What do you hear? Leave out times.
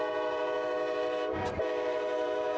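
Wheeling & Lake Erie diesel locomotives hauling a stone train, their engines and wheels growing steadily louder as they pass.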